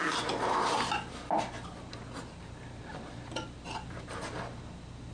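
Small cardboard box being opened by hand: cardboard rustling and scraping for about the first second, a single sharp click about one and a half seconds in, then faint handling sounds.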